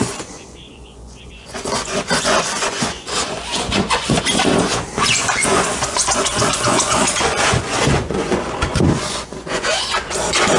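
Styrofoam box being handled and shifted on a workbench: irregular scraping and squeaking of foam against foam and wood, with a sharp knock near the end.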